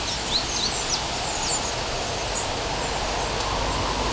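Riverside outdoor ambience: a steady low rumble with a few faint bird chirps in the first couple of seconds.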